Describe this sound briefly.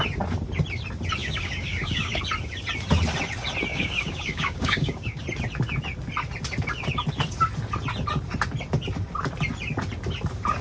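A flock of young white broiler chickens peeping and clucking, many short high calls at once, with rustling in the straw and occasional wing flaps.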